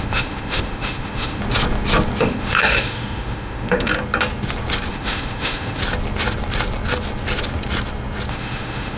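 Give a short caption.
Screwdriver turning rusty screws out of an antique Faraday electric fire bell's mechanism: runs of fast metallic clicking and scraping, with a few sharp clinks of metal parts knocking together.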